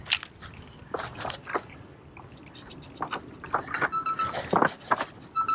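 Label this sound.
fishing reel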